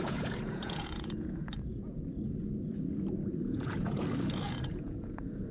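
A hooked carp splashing at the surface as it fights near the bank, in a few short bursts, over a steady low rumble of wind on the microphone.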